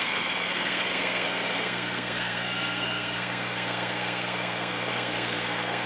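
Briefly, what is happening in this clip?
Kubota compact tractor's diesel engine running at a steady speed as the tractor backs up to the rear blade to hitch it.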